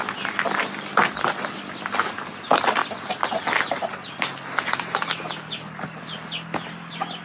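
Chickens clucking, with a run of short, high, falling chirps in the second half, over footsteps and sharp knocks on a path. A faint steady low hum runs underneath.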